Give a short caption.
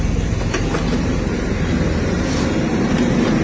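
A few short sharp clicks over a steady low background hum, from a test wire and plastic coupler being handled at a scooter's magneto wiring.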